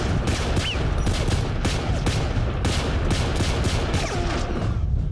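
A rapid string of handgun shots, about two or three a second, fired one after another.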